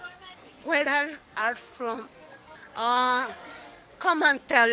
de Mayo, Centro histórico de Puebla, Puebla, Pue., Mexique - Puebla - 5 de Mayo
Puebla (Mexique)
Quelques minutes avec Clara "Street Artist" de Puebla